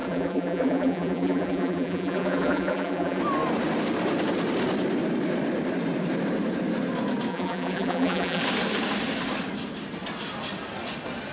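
Bolliger & Mabillard inverted steel roller coaster train rumbling along its track: a steady, loud rumble that eases off about eight and a half seconds in.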